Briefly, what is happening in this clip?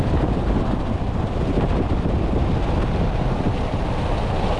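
Steady road and wind noise in the cabin of a 2024 Toyota Corolla cruising at highway speed: a continuous low tyre rumble under a rushing hiss.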